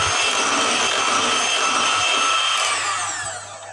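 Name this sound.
hand mixer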